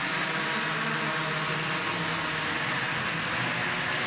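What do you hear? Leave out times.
Several minimoto pocket bikes' small two-stroke engines buzzing around a track together, their overlapping pitches rising and falling as they accelerate and ease off.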